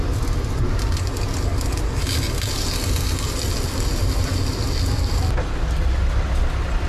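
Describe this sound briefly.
A gas hob burner being lit under a frying pan.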